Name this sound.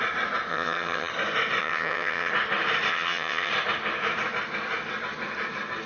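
toy train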